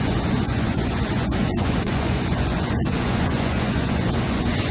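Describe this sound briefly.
Steady, even hiss like static, with a few momentary gaps and no distinct events.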